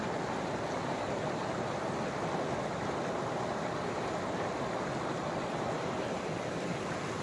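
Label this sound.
river rapids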